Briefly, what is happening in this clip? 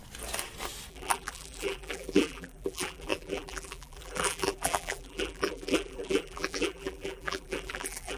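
Close-miked eating: repeated bites and crunching chews of chocolate Pocky biscuit sticks.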